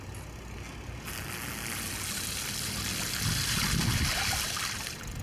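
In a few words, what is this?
bicycle tyres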